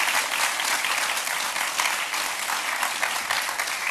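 Audience applauding: many people clapping together, easing off a little near the end.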